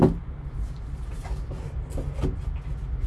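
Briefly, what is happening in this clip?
A cardboard trading-card box being opened and its insert lifted out by hand.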